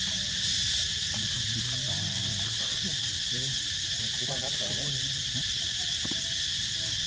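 A loud, steady, high-pitched insect chorus drones without a break, with faint voices underneath.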